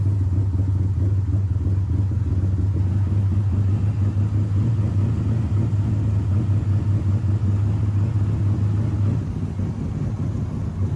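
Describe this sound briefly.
Custom cammed 6.8-litre 40-valve Ford V10 running steadily at about 1,100 rpm on its first start.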